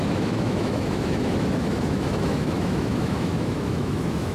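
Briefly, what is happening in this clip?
Steady rushing wind noise buffeting the onboard microphone of a DJI Avata FPV drone in flight.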